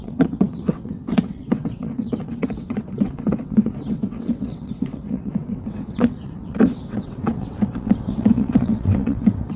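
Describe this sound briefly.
Hand screwdriver driving screws into a Flymo hover mower's plastic top case: a long run of irregular small clicks and creaks as the screw turns.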